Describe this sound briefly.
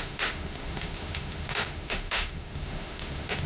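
Bonfire embers crackling, with irregular sharp pops over a faint steady hiss.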